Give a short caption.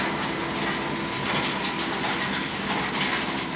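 Gypsum powder mill machinery running loudly and steadily: a constant hum with a high steady tone over it, and continual rattling and knocking.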